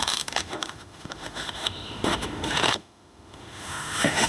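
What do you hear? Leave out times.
Small knife blade slitting and tearing a corrugated cardboard box: irregular crackling and scraping of cardboard.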